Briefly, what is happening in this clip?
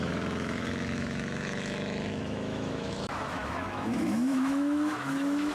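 A modified car's engine running.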